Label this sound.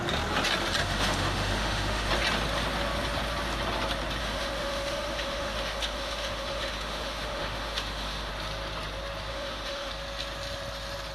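tractor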